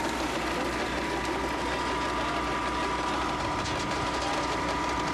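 Placer mining wash plant and heavy equipment running steadily: a constant mechanical rattle with a steady whine over it.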